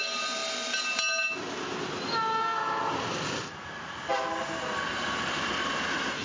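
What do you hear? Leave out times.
Train whistling in a string of clips.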